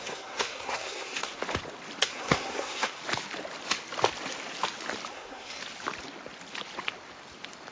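Footsteps splashing and knocking through a shallow, running creek over a steady rush of flowing water, about two steps a second; the steps thin out near the end.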